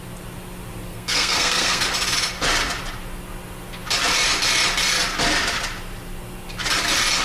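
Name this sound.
air tool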